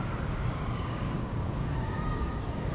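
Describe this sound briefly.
Spinning fairground ride running at speed: its cars rumble steadily around the platform, with faint high squeals gliding up and down over the rumble.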